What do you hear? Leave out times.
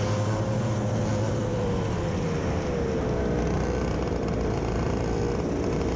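Racing kart engine heard from the driver's seat, loud throughout. Its pitch rises under acceleration and falls as the kart slows, again and again through the laps.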